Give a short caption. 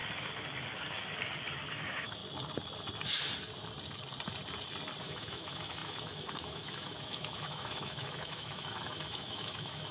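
Pot of jollof rice and beans simmering, a steady bubbling hiss. A few sharp knocks of the stirring spoon against the aluminium pot.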